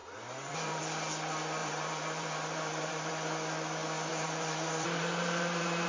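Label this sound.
power sander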